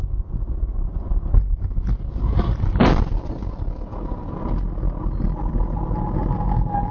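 Car crash heard from a dashcam: steady road and engine rumble, a loud impact about three seconds in, then a steady high-pitched tone to the end.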